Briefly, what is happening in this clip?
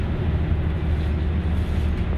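The 11-litre Scania DSC 1171 diesel engine of a Scania L113CRL bus running with a low, steady drone.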